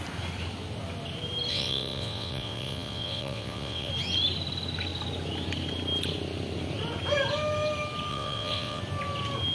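Small birds singing short, repeated high phrases about every two seconds. A rooster crows once, about seven seconds in, in one long drawn-out call, over a steady low background hum.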